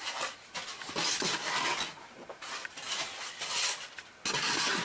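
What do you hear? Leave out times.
Cardboard shipping box and its foam liner panels being handled and fitted: a run of irregular scrapes, rustles and knocks.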